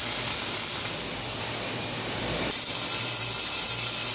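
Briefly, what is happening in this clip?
Robotic MIG welding arc from a Kemppi Kemparc welding system on a Fanuc robot arm, crackling and sputtering steadily as it lays a bead and throws spatter, over a steady low hum.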